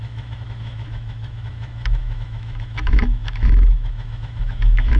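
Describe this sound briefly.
Arctic Cat snowmobile engine idling steadily.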